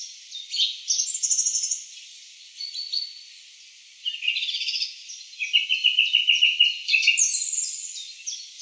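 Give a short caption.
Several songbirds singing and calling over one another.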